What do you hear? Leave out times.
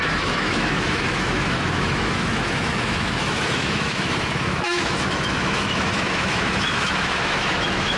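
An APSRTC Pallevelugu diesel bus running past on a dusty gravel road: dense, steady engine and tyre noise with a horn sounding at times. The sound breaks off and jumps abruptly several times between passes.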